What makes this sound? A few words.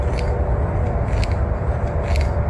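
scraping on wood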